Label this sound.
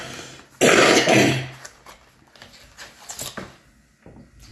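cough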